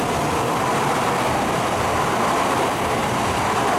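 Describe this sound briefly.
Tokaido Shinkansen train running along the station tracks: a loud, steady rail rumble with a faint high hum and a few brief hissing surges.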